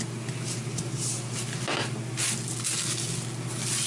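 Plastic applicator bottle being handled and its nozzle twisted on: faint scattered rustles and scrapes, one sharper about two seconds in, over a steady low hum.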